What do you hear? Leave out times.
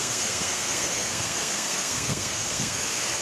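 Heavy rain falling steadily, an even hiss.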